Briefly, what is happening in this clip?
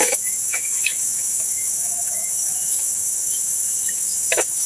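Steady high-pitched insect chorus of the forest undergrowth, with a few brief faint knocks and clicks as the split wooden sword sheath is handled.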